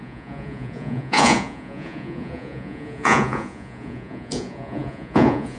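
Hand-probe spot welder firing weld pulses through its copper probes into nickel strip on lithium cells: three short, sharp cracks about two seconds apart.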